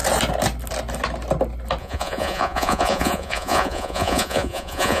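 Hands opening and unpacking a small cardboard bobblehead box: irregular light clicks, taps and rustles of the packaging.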